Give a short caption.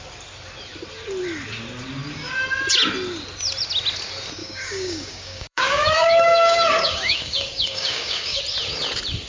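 Birds calling.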